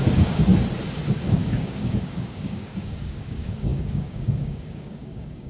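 Mercedes-AMG C63 coupe's V8 exhaust rumbling and burbling as the car pulls away, fading steadily into the distance until the sound cuts off suddenly at the end.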